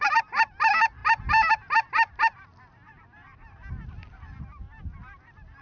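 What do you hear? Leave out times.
A large flock of geese honking and calling continuously overhead.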